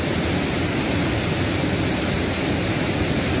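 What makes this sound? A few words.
river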